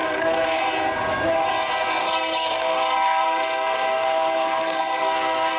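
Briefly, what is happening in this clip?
Air horn of a BNSF freight train's lead locomotive blowing a long multi-note chord as it approaches the grade crossing, with a few short breaks.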